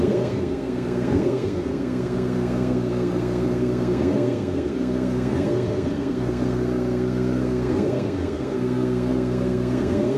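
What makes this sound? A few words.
motorcycle engine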